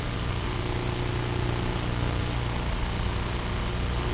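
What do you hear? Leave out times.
Steady low hum with an even hiss over it, unchanging throughout, with no distinct snips or knocks.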